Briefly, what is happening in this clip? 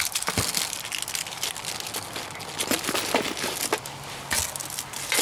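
Plastic packaging crinkling as small gear items in clear bags are handled and moved around, with a few soft knocks as things are set down.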